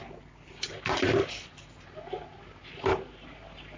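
Knocks and clicks of a lightweight aluminium tripod's legs and black plastic leg-lock clamps being handled and opened out: a short knock at the start, a cluster of louder knocks about a second in, and one sharp click about three seconds in.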